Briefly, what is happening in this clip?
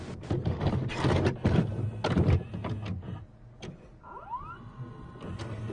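Videocassette recorder taking in and starting a VHS tape: a string of irregular mechanical clicks and clunks from the tape mechanism.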